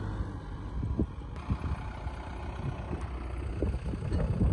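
Kubota tractor's diesel engine running steadily with a low rumble, with a few short knocks.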